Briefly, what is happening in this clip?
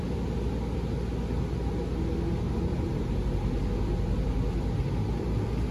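Steady running noise heard from inside a New Flyer XDE40 diesel-electric hybrid city bus on the move: a continuous low drive rumble with a faint steady whine.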